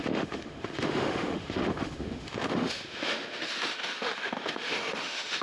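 Snowshoe footsteps crunching through deep snow, an irregular run of sharp crunches and crackles.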